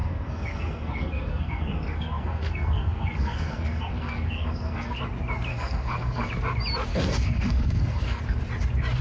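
Bully-breed dogs panting between bouts of rope tug-of-war, louder for a stretch about six and a half seconds in, with a run of short high chirps, about two a second, through the first half.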